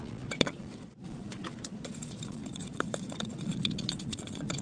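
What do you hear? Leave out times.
Metal hand tools and scooter CVT clutch parts clinking and scraping as they are handled on a concrete floor.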